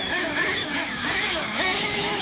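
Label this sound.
RC car engine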